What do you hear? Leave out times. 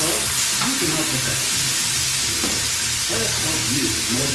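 Food frying in a pan on the stove.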